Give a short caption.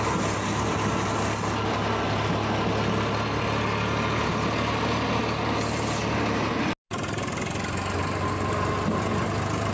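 Swaraj 855 tractor's diesel engine running steadily while driving, heard from the driver's seat.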